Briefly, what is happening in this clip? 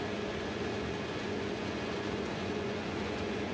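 Fendt Ideal 9T combine harvesting soybeans, its engine and threshing machinery running with a MacDon FD145 flex draper head cutting. It makes a steady, loud machinery noise with a constant whine.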